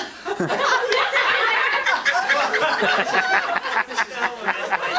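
A roomful of dinner guests bursting out laughing and talking over one another, suddenly, just after the start.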